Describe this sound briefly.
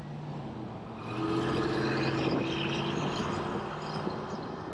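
Road vehicle engine running with tyre and road noise.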